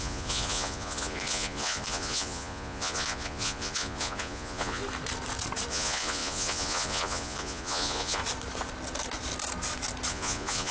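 Scissors snipping through a sheet of white paper: a run of short, crisp cuts at an uneven pace, with the paper rustling as it is handled.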